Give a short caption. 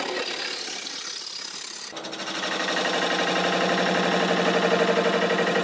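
Gouge cutting the face of a spinning piece of wood on a lathe, peeling off shavings with a steady scraping hiss.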